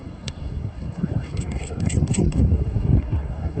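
Small plastic-and-metal clicks and clinks of a power cable being plugged into a TYT TH-8600 mobile radio and its controls handled, most of them bunched in the middle, over an uneven low rumble.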